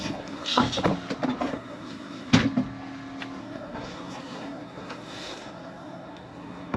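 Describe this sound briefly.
Scuffs and knocks of someone moving around in a cramped attic, brushing against foil-wrapped flexible ducts and the wooden framing.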